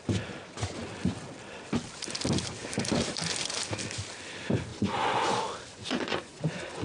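Irregular knocks and clicks with rustling: handling noise of waterproof clothing and fishing gear against the boat, with a brief whoosh about five seconds in.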